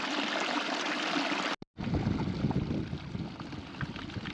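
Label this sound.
stream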